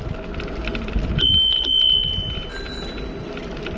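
A bicycle bell rung twice in quick succession, its high ring hanging on for over a second, then a fainter ring at a different pitch from a second bell: a warning to walkers on the path ahead. Underneath is the steady low rumble of riding.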